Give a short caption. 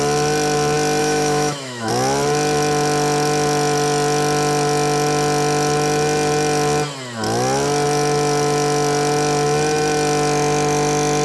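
Robin NB281 28cc two-stroke brush cutter engine revving up to high speed and held there at full throttle, with two brief dips when the throttle is let off.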